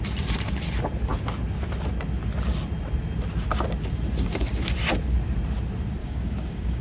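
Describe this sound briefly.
Paper and cardboard rustling and sliding as a slipcase, booklets and a pamphlet are handled and laid down on crinkled paper.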